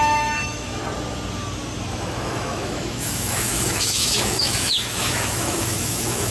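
Five-axis CNC router (Woodmaster Pro-T4E) cutting curved plywood: the spindle's high steady whine stops about half a second in as the tool leaves the cut. A steady machine noise with a hiss follows and grows louder from about halfway through, with a couple of short high chirps.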